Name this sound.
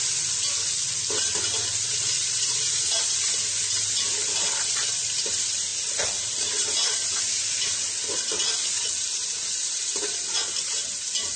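frying meat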